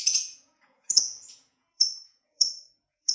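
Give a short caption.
Caged lovebird calling: sharp high chirps.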